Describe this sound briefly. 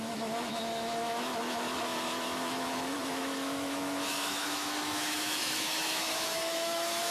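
Porsche 996 GT3 Cup race car's flat-six engine pulling hard at racing speed.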